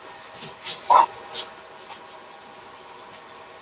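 Crayon strokes on rough watercolour paper, faint and scratchy. About a second in there is one short, high-pitched squeak, the loudest sound here, from an unidentified source.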